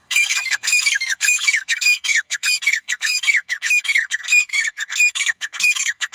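Grey francolin (teetar) calling: a loud, fast run of harsh repeated notes, several a second, that stops suddenly near the end.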